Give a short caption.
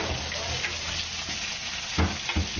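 Breaded snook fillets sizzling as they fry in oil in a pan, a steady hissing crackle.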